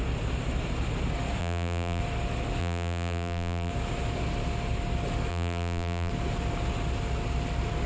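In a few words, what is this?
boat engine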